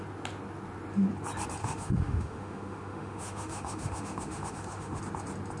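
Graphite pencil scratching across textured drawing paper in quick, repeated shading strokes, darkening the jaw outline. The strokes come in a short run and then a longer one, with a soft low bump between them.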